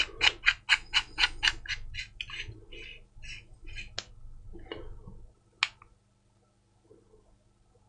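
Small parts of a vape tank being handled as its coil head is swapped: a quick run of small clicks, about six a second, then a few short squeaky rubs and two sharp clicks.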